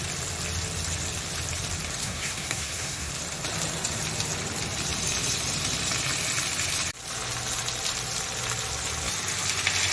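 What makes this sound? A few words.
frying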